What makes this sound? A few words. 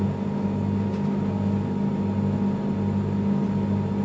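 electrical hum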